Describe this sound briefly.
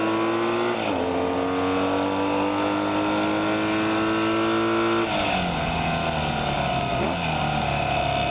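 Vintage racing motorcycle engine heard from on board, pulling through the gears.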